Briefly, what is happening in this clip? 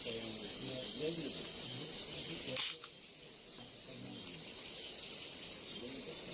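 Insects trilling in a steady, high-pitched, finely pulsing chorus, with faint bird chirps.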